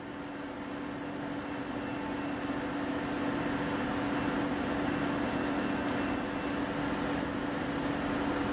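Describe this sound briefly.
Approaching Norfolk Southern freight train led by GE C44-9W diesel locomotives.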